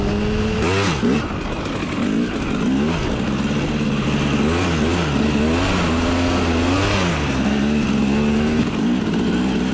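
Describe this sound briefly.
Dirt bike engine running under way.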